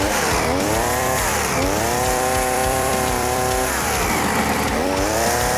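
Bosco two-stroke brush cutter engine revving to high speed three times, dropping back briefly after about a second and again around four seconds in, as its guarded disc head cuts into grass and soil.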